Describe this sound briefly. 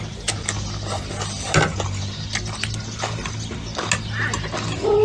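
Close-up eating sounds: chewing and mouth noises with scattered sharp clicks of chopsticks, over a steady low hum.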